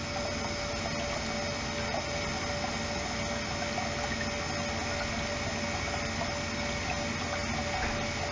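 Flow-through ultrasonic cleaning tank running, its liquid circulation pump and the ultrasonic bath making a steady machine hum with a mid-pitched whine, mixed with the rush of water jetting from a nozzle into the tank. It starts abruptly just after the start and then holds steady.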